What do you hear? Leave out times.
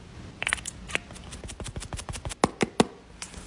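Close-miked makeup sounds: quick runs of clicks and taps, with brushes and sponges scraping and crackling against powder and skin, and a powder compact being handled. The sounds change abruptly a couple of times.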